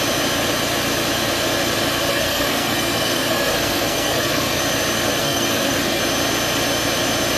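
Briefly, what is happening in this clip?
High-speed rotary carving drill running with a steady whine as it cuts goose eggshell.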